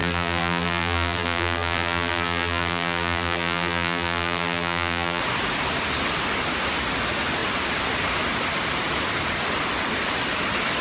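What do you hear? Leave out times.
Heavy rain falling steadily: a dense, even hiss that does not let up.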